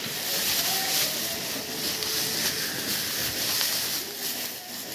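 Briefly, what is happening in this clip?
Loose straw rustling as it is shaken out and spread by hand for cow bedding: a continuous crackly hiss that rises and falls in loudness.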